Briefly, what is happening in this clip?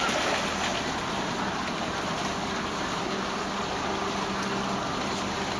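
Flood irrigation water gushing and running steadily across the yard, with dogs splashing as they wade through it. A faint low hum runs underneath in parts.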